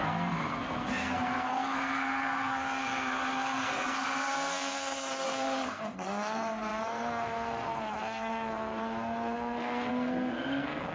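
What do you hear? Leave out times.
BMW drift cars driven sideways, engines revving up and down again and again as the throttle is worked through the corners, with tyres squealing as they slide.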